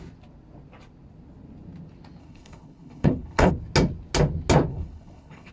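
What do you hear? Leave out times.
Claw hammer tapping short wooden tenons down into their slots along a wooden rail. It strikes in two quick runs of about five sharp knocks each.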